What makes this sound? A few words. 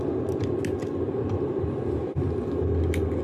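repair tools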